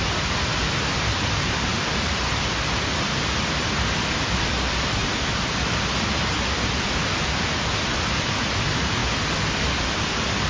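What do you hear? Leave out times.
Steady, even rushing noise at a constant level throughout, with no distinct events.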